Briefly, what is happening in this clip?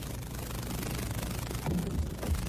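Sports hall ambience under an old television broadcast: a steady low hum and hiss.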